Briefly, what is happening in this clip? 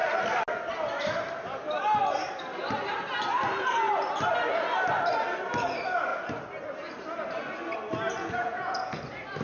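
Game sound in a gymnasium: a basketball bouncing on the hardwood floor in a run of sharp knocks, under a steady mix of players' and spectators' voices calling out.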